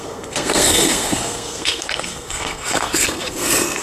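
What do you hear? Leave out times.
A cat grooming: irregular small licking clicks and rustles as it licks its paw and washes its face.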